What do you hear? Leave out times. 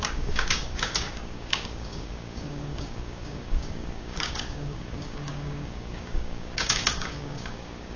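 Computer keyboard keys and mouse buttons clicking in short, scattered runs.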